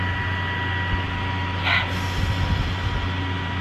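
A small handheld fan powered by two AA batteries runs close to the face, making a steady whir of moving air with a thin, even whine.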